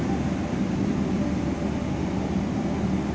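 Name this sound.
aircraft air conditioning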